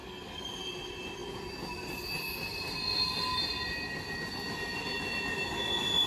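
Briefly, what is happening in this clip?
Freight cars of a long CSX manifest train rolling past, the wheels squealing in several overlapping thin tones that slowly drift in pitch over a steady low rumble of steel wheels on rail.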